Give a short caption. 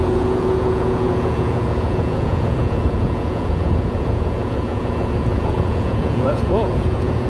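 Class 170 Turbostar diesel multiple unit pulling into the platform.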